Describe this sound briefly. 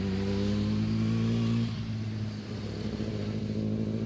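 Several motorcycles, sport bikes and a touring bike, passing one after another, their engines revving up and dropping in pitch again as they ride through the bend. The engine note changes abruptly a few times between passes.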